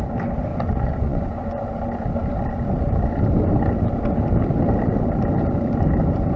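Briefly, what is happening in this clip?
Steady rolling drone of a small vehicle riding along paved paths.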